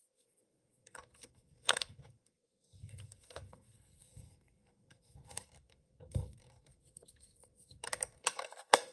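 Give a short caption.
Small screwdriver working screws out of a plastic Seiza Blaster toy's shell, with runs of quick ticking clicks. Between them come scattered clicks and knocks of the hard plastic parts being handled.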